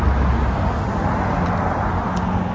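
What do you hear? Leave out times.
Road traffic going by: a steady hum of passing cars, with several vehicles swelling up and fading away one after another.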